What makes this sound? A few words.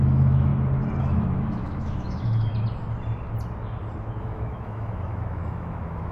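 crow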